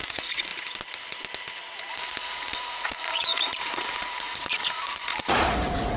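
Chef's knife chopping zucchini on a wooden cutting board: quick, irregular knocks of the blade through the squash onto the board, several a second. Near the end the chopping gives way abruptly to a steady low hum with a couple of knocks.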